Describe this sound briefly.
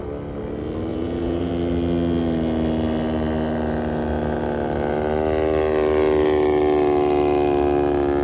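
A T-6 Texan–type single-engine propeller plane's engine opening up for takeoff.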